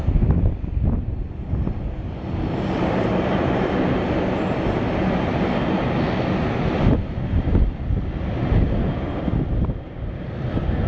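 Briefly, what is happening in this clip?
Boeing 737-400 airliner's CFM56 jet engines running as it taxis onto the runway.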